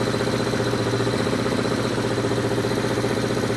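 Vintage Honda four-cylinder motorcycle engine running steadily at a fast idle of about 2,000 rpm, held at the reference speed while its carburetors are vacuum-synchronized.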